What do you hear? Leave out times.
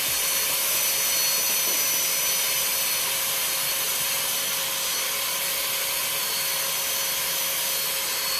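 Vacuum motor running steadily with a constant whine while a hose nozzle works over car floor carpet.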